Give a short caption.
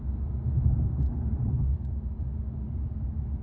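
Steady low road and engine rumble heard from inside a car's cabin while driving on a freeway, with a few faint ticks.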